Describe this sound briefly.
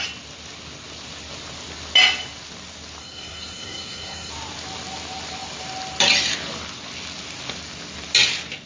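A spatula scraping and knocking against a wok in irregular strokes while a stir-fry is turned over, over a steady sizzle of frying.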